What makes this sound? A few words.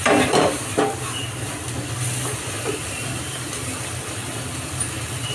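stirring spatula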